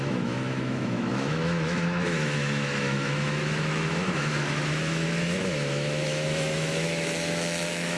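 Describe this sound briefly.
Sport ATV engines revving hard and accelerating as quads launch down a sand drag strip, their pitch climbing. After a cut, engines hold steady high revs.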